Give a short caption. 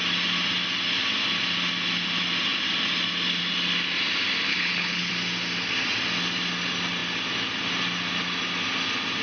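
A down-the-hole drill rig running steadily as it drills into rock, heard from inside the rig's cab.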